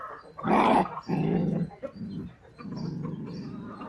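Pandikona puppies play-fighting, growling in low, rough stretches, with one short, sharper yap about a second in.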